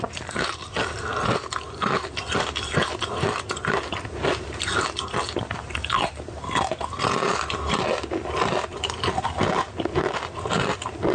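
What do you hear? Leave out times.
Hard ice cubes frozen with pomegranate seeds being bitten and crunched between teeth: a close, continuous run of sharp cracks and crunches, mixed with chewing.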